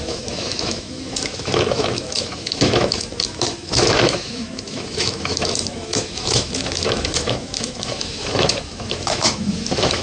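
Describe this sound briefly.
Scissors snipping at a cardboard toy box while it is handled, giving irregular clicks, snips and crackles.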